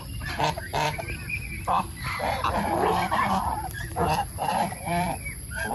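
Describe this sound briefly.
Domestic geese honking over and over in short calls, with many quick clicks and taps between the calls.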